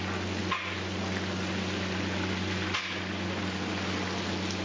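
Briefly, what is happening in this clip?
Chicken pieces frying in bubbling hot oil in a pan, a steady sizzle over a low hum.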